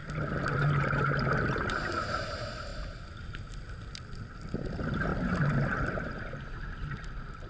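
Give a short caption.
Underwater sound picked up by a camera in a dive housing.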